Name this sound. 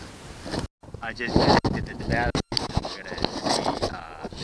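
handling noise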